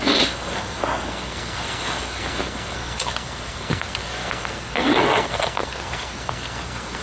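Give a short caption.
Camp cooking gear being handled: rustling of a stuff sack and clothing.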